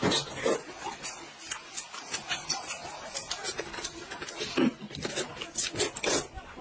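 Close-up slurping and chewing of hot-and-sour sweet-potato starch noodles in soup: a run of short slurps and mouth smacks, loudest a little before and a little after the 5-second mark.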